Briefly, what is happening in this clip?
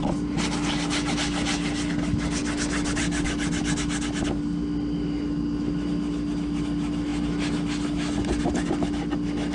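Rubbing on a leather knife sheath: a continuous scrubbing hiss with a few light knocks, over a steady low hum.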